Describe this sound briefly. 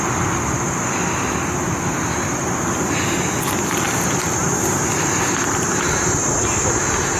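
Steady wind noise on a handheld camera's microphone, with a thin, steady high whine behind it and a couple of faint clicks.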